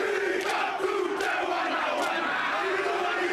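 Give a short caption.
A rugby team performing a haka: a large group of men chanting and shouting in unison, in repeated rhythmic calls that fall in pitch, with occasional sharp slaps of hands on bodies.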